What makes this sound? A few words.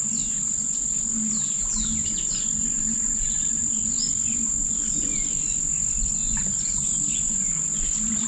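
insects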